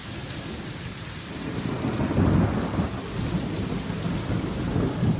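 Thunder from a severe thunderstorm rumbling over steady rain. The rumble builds about a second in, is loudest shortly after, and rolls on before easing near the end.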